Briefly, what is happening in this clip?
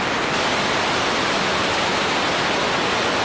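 Steady rush of wind buffeting the bike-mounted 360 camera's microphones at riding speed.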